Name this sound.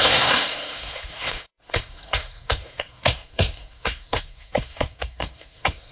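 knocking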